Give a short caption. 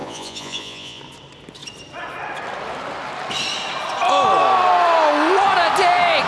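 Tennis ball struck by rackets a few times during a doubles rally in a stadium.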